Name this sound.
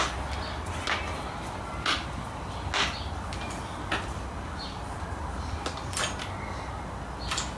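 screwdriver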